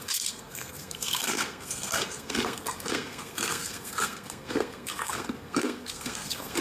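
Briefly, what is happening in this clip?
Hard clear ice being bitten and chewed close to the microphone: a steady run of sharp crunches and cracks.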